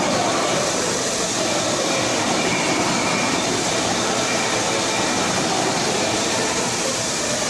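Steady loud rushing noise, with faint voices beneath it.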